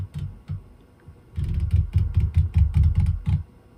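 Elevation turret of a Vortex Razor HD Gen II 4.5-27x riflescope turned by hand, clicking through its 0.1 mrad detents: a few separate clicks, then a fast, even run of about six clicks a second for two seconds.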